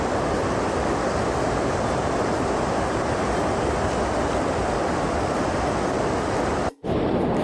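Stream water rushing over a rock ledge and through rapids, a steady loud rush with a momentary dropout about six and a half seconds in.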